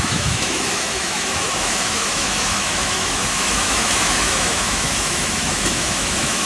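GWR 'Modified Hall' 4-6-0 steam locomotive No. 6989 running slowly tender-first into the platform, with a steady hiss of steam.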